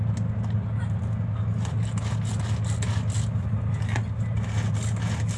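Light plastic clicks and knocks as the lid is fitted and pressed onto a small manual mini food chopper, over a steady low hum.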